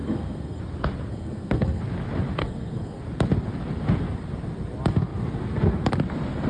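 Aerial fireworks bursting overhead: a string of sharp bangs at irregular intervals, two in quick succession near the end, over a steady low background rumble.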